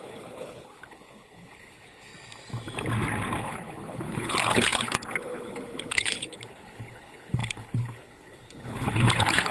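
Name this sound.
scuba bubbles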